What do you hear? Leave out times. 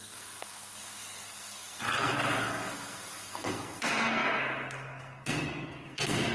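SICE S300 tyre changer in use.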